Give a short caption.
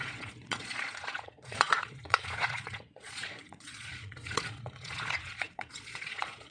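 A bare hand mixing pieces of kuchia eel fish with potatoes, spice pastes and mustard oil in a steel bowl: irregular wet squelching with sharp clinks against the steel.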